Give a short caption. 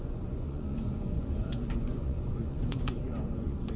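Steady low road and engine rumble inside a moving car's cabin, driving at reduced speed on a wet road.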